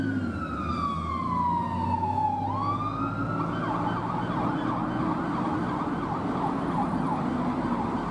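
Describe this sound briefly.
A 2002 Volvo FL220 fire engine's diesel engine running as it pulls away.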